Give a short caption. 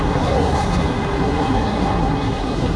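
Vehicle horn sounding over steady street traffic.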